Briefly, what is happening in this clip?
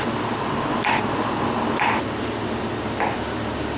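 Kitchen knife cutting through a block of softened butter, its blade tapping the wooden cutting board with each slice: about seven short clicks at uneven intervals, over a steady low hum.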